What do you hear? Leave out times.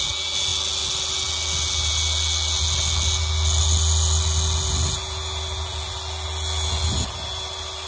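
Rupes LHR12E dual-action polisher running continuously, working a small yellow foam pad on a 3D-printed 80 mm backing plate over a car's paintwork. It gives a steady low hum under a higher motor whine and hiss.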